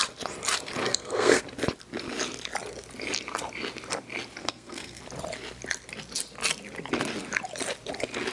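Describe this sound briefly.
A person biting and chewing crispy fried food (chicken nuggets and fries) close to the microphone.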